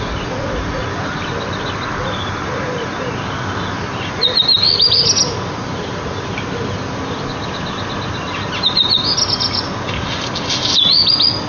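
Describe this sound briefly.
A songbird of the Old World flycatcher family singing three short, high phrases.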